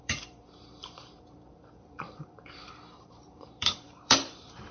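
Metal fork clinking against a ceramic plate a few times while picking up food. The loudest clink comes a little after four seconds in.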